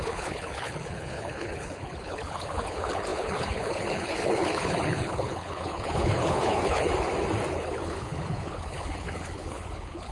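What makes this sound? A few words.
water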